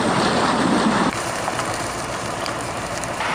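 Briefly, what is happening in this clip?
Heavy truck engines running steadily, with wind noise.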